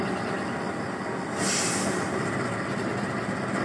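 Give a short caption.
Diesel locomotive hauling a freight train past at close range, its engine running steadily.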